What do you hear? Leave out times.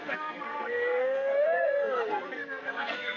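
Several people talking and calling out over one another.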